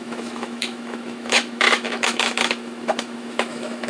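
Fingers tearing injera and picking up food from a foam takeout container: a string of short rustling, tearing sounds, busiest in the middle.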